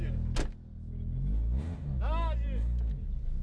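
Cabin sound of a Cup race hatchback's engine running, with a car door slammed shut about half a second in. After the slam the engine is revved up and eases back to idle.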